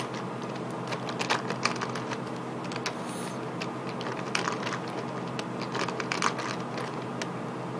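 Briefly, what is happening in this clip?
Laser-cut plastic legs and cams of a hand-cranked walker robot clicking and clattering irregularly as its camshaft is turned by hand.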